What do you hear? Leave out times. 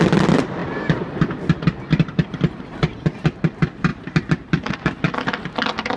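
Fireworks display: a rapid, dense string of bangs and crackles from comets and small shells, with heavier booms several times.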